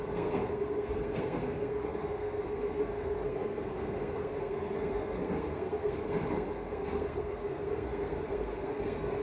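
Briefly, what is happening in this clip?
Metro train running at steady speed through a tunnel, heard from inside the carriage: a loud, continuous rumble of wheels on rail with a steady whine held at one pitch, and now and then a faint click from the track.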